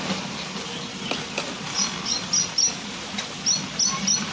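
A small bird chirping: a quick run of four short, high chirps about two seconds in, then three more near the end. A few light clicks of a knife against the clay tajin dish come in between.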